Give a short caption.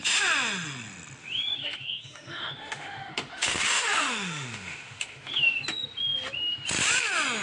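A handheld power wrench with an 8 mm socket spinning out the bolts of a Honda Beat scooter's CVT cover. There are about ten short bursts, each starting sharply and winding down in a falling whine.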